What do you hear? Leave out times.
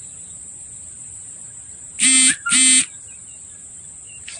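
Steady high-pitched insect drone with a few faint bird chirps.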